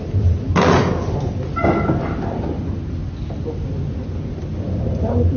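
A single loud knock or thump about half a second in, echoing in a large hall, followed about a second later by a lighter knock with a brief metallic ring.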